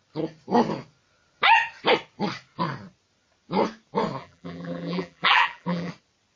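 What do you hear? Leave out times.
Old English Sheepdog (bobtail) puppy barking and growling again and again at its own reflection in a mirror: quick runs of short barks broken by a few brief pauses.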